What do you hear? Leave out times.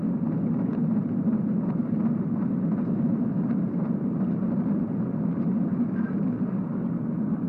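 Steady rumble of road and wind noise from a police cruiser driving at around 110–120 mph, heard inside the car.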